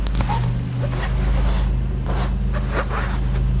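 Crochet hook working yarn through stitches: scratchy rustles of yarn and hook about twice a second, over a steady low hum.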